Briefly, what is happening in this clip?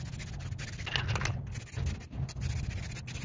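Aerosol can of chalk spray paint spraying in many short hissing bursts, with a few longer passes, over a low steady hum.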